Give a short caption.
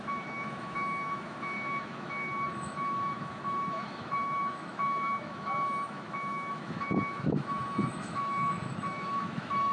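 A truck's reversing alarm beeping steadily, one tone repeated evenly over and over. Scattered knocks and clanks sound under it.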